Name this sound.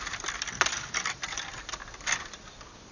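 camera handling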